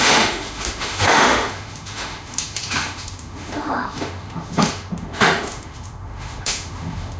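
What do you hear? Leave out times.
Plastic toy capsule being pried and peeled open by hand: scattered crinkling with about half a dozen sharp plastic clicks and snaps. The capsule is stiff and hard to open.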